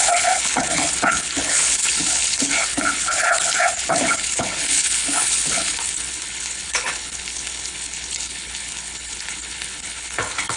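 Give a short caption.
A tempering of cumin, black pepper, ginger, green chillies and turmeric sizzling in hot ghee and sesame oil, stirred and scraped around the pan with a spatula.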